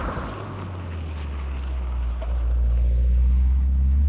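Turbocharged Mini Cooper S convertible driving away on a gravel road, its engine and tyre noise fading. From about a second in, a steady low rumble builds up and holds.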